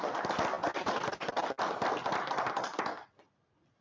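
Small audience applauding, a dense patter of many claps that dies away about three seconds in.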